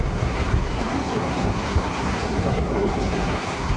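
Water gushing steadily into the ballast tank of a water-balance funicular car, filling it to make the car heavy enough to descend. Wind buffets the microphone.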